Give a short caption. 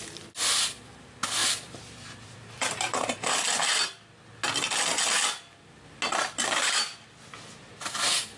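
Stiff push broom bristles scraping across rough concrete in short, irregular strokes, each a brief swish with pauses between.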